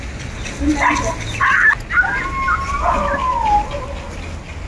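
A dog: two short yelps around one to two seconds in, then a drawn-out whine that glides up and falls away.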